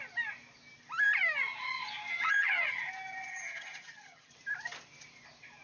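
Bobwhite quail calling: a busy run of short whistled chirps, with two loud calls about one and a half and two and a half seconds in, each rising sharply and then holding a level whistle.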